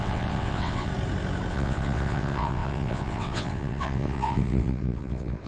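Massey Ferguson tractor's diesel engine running steadily, with a few short clicks and rattles over it; it quietens about five seconds in.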